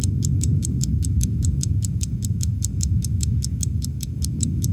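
Rapid, even clock ticking, about five ticks a second, over a steady low rumble.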